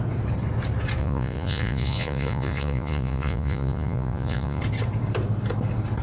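Hands working a rubber headlight dust cover over an LED bulb and its wiring, with many small scattered clicks and rubbing sounds. A steady low hum runs underneath.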